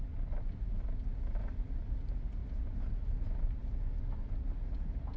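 Steady low rumble inside a car driving on a dirt road: tyre and engine noise heard in the cabin. It cuts off suddenly near the end.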